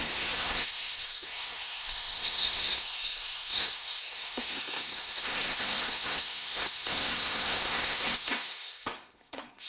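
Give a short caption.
DeWalt 20V cordless angle grinder cleaning up the freshly cut edges of a painted sheet-metal patch plate.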